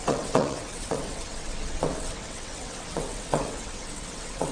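Chalk writing on a blackboard: a few faint, irregularly spaced taps and strokes.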